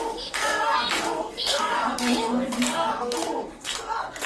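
A small audience clapping by hand in irregular claps, with several raised voices talking and calling over it.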